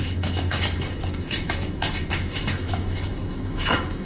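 A deck of oracle cards shuffled by hand: quiet, irregular slides and flicks of the cards several times a second, with one sharper click near the end.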